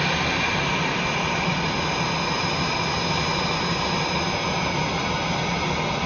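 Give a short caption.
Turbofan engines of a twin-engine jet airliner running at taxi power, a steady rushing noise with high whining tones.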